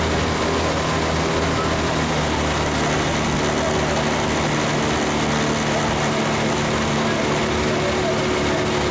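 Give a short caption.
Outboard motor of a coaching launch running steadily at cruising speed, a continuous engine hum with a constant pitch.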